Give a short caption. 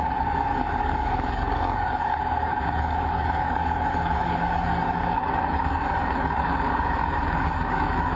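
Motorcycle engine running at a steady cruising speed, heard from on the moving bike as a constant drone with road and wind rush. The sound shifts abruptly a few times where separate riding clips are cut together.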